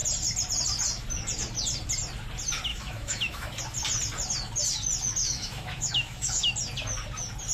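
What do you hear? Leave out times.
Many small aviary birds chirping continuously.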